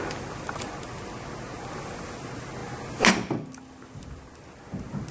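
A single hard stab of a tanto-tipped knife blade striking a dog helmet's plastic eye lens: one sharp impact with a brief low ring from the helmet after it. The blade glances off to the side without penetrating. Faint handling clicks come before the stab.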